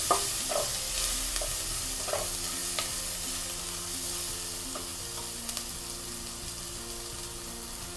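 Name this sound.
frying food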